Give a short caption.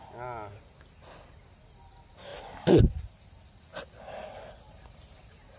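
Insects chirring steadily in a high, pulsing band.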